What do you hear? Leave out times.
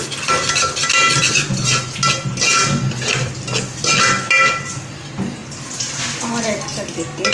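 Slotted steel spoon stirring and scraping semolina roasting in ghee around an aluminium pot: rapid, continuous scrapes and clinks of metal on metal.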